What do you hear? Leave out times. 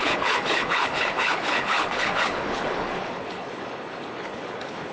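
Loud, steady rush of river rapids over rocks.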